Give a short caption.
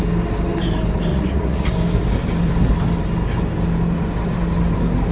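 Scania K230UB Omnilink bus heard inside its passenger saloon: the rear-mounted five-cylinder diesel engine running with a steady low drone, and a few light clicks from the interior fittings.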